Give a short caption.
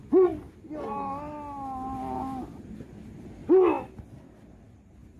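Men crying out in a mock fight: drawn-out wailing cries, two short sharp shouts.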